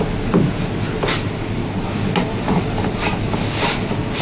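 Chef's knife chopping tomatoes on a plastic cutting board: a series of irregular knocks of the blade on the board, the loudest about half a second in, over a steady background rumble.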